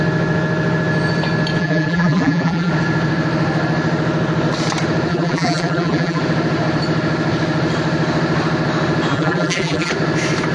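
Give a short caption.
Fully automatic rivet machine with automatic washer feed running: a steady hum made of several held tones, broken at irregular times by short sharp clacks, some coming in quick clusters, as tubes are handled and riveted.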